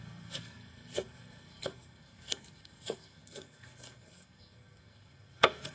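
Cleaver chopping fresh herbs on a wooden chopping board: single knocks about every half second or so, then a quick run of harder, louder chops near the end.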